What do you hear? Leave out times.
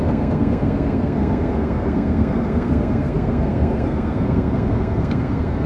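Steady low rumble of a Wesumat soft-touch rollover car wash's machinery, heard from inside the car's cabin, during a weak pass that only dribbles water onto the car.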